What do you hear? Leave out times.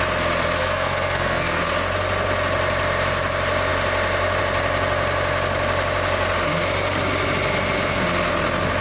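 1986 John Deere 410C backhoe loader's diesel engine running steadily while the backhoe boom and bucket are worked hydraulically.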